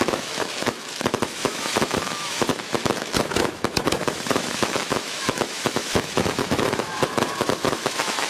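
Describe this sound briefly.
A fireworks display at full barrage: multi-shot cakes firing continuously.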